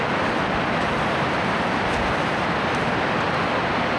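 Steady outdoor background noise: an even rushing hiss with no distinct events.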